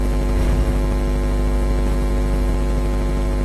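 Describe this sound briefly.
Steady electrical mains hum with a stack of even overtones, carried on the sound system's feed.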